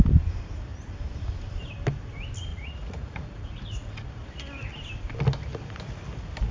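Small bird chirping in short, high, repeated notes from about one and a half seconds in. Low bumps and rumble near the start, the loudest sound here, come from the rifle being handled.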